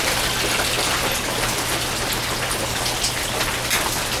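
Steady rain falling, while water is poured from a plastic gallon jug into a plastic bowl.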